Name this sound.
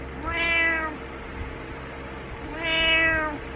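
cat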